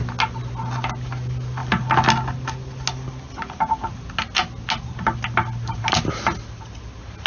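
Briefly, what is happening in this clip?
Irregular sharp metallic clicks and clinks as steel gear parts of a lathe's feed reverse bevel-gear assembly are handled and knocked together while being fitted.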